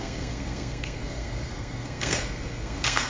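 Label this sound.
camera shutter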